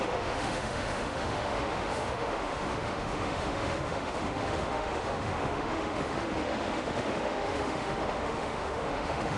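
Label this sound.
train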